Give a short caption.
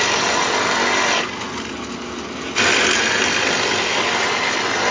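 Drill press running with a 1-inch Forstner bit plunging into and boring out a wooden decoy body, a steady motor drone under the hiss of cutting wood.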